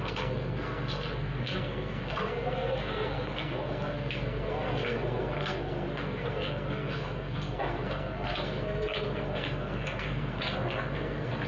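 Eating by hand from stainless steel plates: fingers mixing rice and curry, chewing and mouth smacks, heard as small irregular clicks and wet squishes over a steady low hum.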